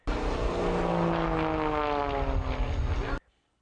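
Propeller airplane flying past at speed, its engine note falling steadily in pitch as it goes by. The sound cuts in suddenly a quarter second in and cuts off abruptly just over half a second before the end.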